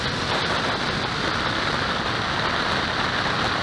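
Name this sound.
wind noise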